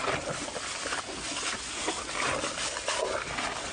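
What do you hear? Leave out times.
Miniature horse eating leaves from a feeder: irregular soft crunching and clicking of chewing.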